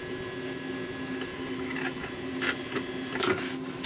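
Electric soldering gun humming steadily while wires are soldered to tube-socket pins, with three sharp clicks in the second half, the loudest about three and a half seconds in.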